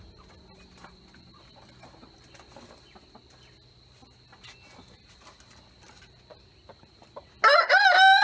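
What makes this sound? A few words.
rooster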